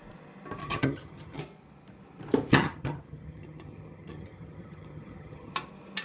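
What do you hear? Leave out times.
Tools being handled on a wooden workbench: scattered knocks and clatters.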